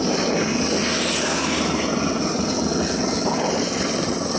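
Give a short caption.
Motorcycle riding along a paved road: steady engine and road noise, swelling briefly a few times.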